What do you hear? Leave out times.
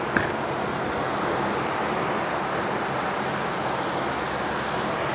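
Steady rush of moving air.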